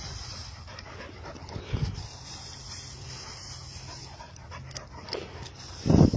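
A black-and-white dog panting, with a brief loud burst near the end.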